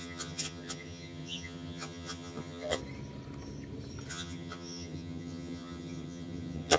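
A child digging in sand with a small plastic spoon and bare hands: scattered small taps and scuffs, with one sharper tap near the end, over a faint low steady hum.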